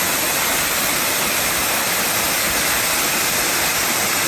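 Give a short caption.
Marymere Falls, a forest waterfall, rushing steadily as it pours into its plunge pool.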